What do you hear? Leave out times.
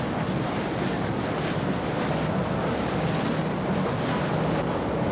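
Wind rushing on the microphone over water wash and the steady low hum of a boat engine running.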